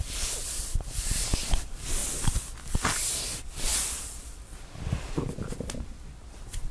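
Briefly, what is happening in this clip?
Rubbing and scraping of skin and fingers against a lavalier microphone held to a bare belly, in many short repeated strokes, with a few stomach gurgles underneath.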